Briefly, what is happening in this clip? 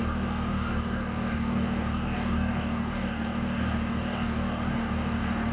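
Compact tractor engine running steadily while the tractor is driven.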